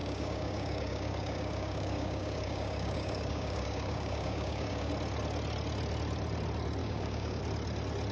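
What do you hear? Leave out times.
Farmall B tractor's four-cylinder engine running steadily, heard from the operator's seat close to the exhaust, with the Woods belly mower working underneath.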